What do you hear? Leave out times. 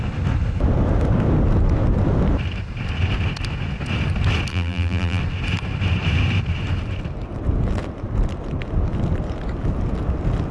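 Hurricane-force wind gusting hard across the microphone, a loud low buffeting that swells and drops in gusts.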